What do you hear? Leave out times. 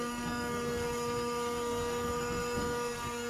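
RC model plane's motor and propeller running at a steady pitch in flight, heard from on board the plane with wind rushing past.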